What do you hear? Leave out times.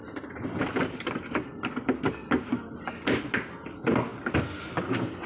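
Hard plastic knocking and clicking as a plastic chest of drawers is pressed together and handled during assembly. A run of light clicks gives way to about five loud knocks.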